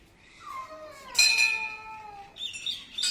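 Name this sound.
temple bell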